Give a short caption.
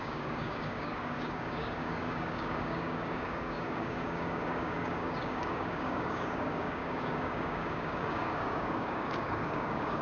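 Car driving along a highway, heard from inside.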